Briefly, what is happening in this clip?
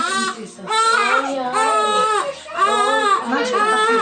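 Newborn baby crying during its bath: a run of about five drawn-out, high-pitched wails with short catches of breath between them.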